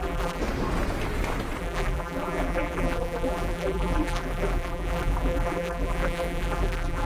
Ascolto il tuo cuore, città. I listen to your heart, city. Several chapters **SCROLL DOWN FOR ALL RECORDINGS** - It’s five o’clock with bells on Monday in the time of COVID19
"It’s five o’clock with bells on Monday in the time of COVID19" Soundwalk
Chapter XXXV of Ascolto il tuo cuore, città. I listen to your heart, city
Monday April 6th 2020. San Salvario district Turin, walking to Corso Vittorio Emanuele II and back, twentyseven days after emergency disposition due to the epidemic of COVID19.
Start at 4:50 p.m. end at 5:10p.m. duration of recording 19'10''
The entire path is associated with a synchronized GPS track recorded in the (kmz, kml, gpx) files downloadable here:
Piemonte, Italia, April 2020